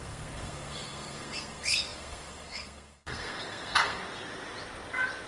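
Small birds chirping: short, high chirps that sweep downward, repeated several times. The sound drops out briefly about three seconds in, and then sharper calls follow.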